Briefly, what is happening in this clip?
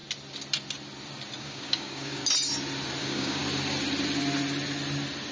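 Metal clinks and knocks of hand tools on the rear drum-brake backing plate and handbrake fittings of a Mitsubishi L300, sharp and irregular.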